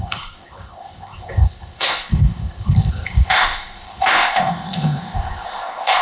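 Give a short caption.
A metal spoon scraping and clicking against the inside of a plastic yogurt cup as yogurt is scooped out.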